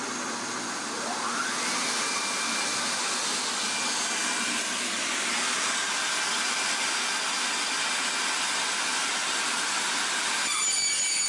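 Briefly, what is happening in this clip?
Casadei Alu Bender edge-processing machine running as it mills and bends paper honeycomb board: a steady, loud machine noise with a high motor whine.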